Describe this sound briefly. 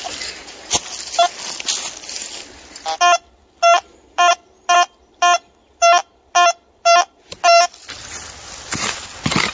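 Quest Q30 metal detector sounding a target tone.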